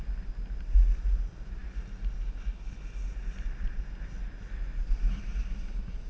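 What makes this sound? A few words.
wind noise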